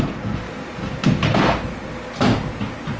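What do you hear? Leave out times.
Wooden drawer of a newly assembled flat-pack chest of drawers knocking and bumping against the frame in about nine irregular knocks as it is pushed in: the drawer will not slide home.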